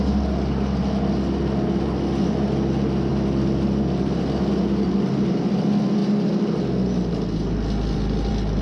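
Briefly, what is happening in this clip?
Tractor engine running steadily while towing a New Holland 273 square baler.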